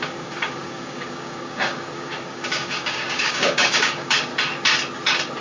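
Small irregular metallic clicks and taps of a wing nut and washer being threaded and tightened by hand onto a bolt under a wooden table, sparse at first and coming quickly for a couple of seconds past the middle.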